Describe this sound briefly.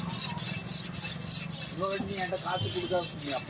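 A large steel fish-cutting knife sharpened on a flat sharpening stone.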